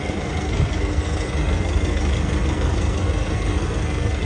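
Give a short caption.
Car engine idling: a steady low hum with a faint steady whine above it.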